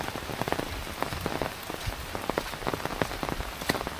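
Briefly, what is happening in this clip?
Heavy rain falling steadily, with many separate drops hitting close by.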